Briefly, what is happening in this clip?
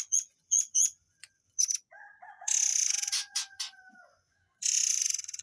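Caged 'air mancur' (murai air) songbird singing loud, high-pitched phrases with short pauses between them, some harsh and some with lower falling notes.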